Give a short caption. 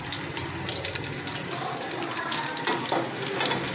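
Sliced onions sizzling in hot oil in an aluminium pressure cooker, being fried to golden. A wooden spatula stirs them and knocks against the pot a few times.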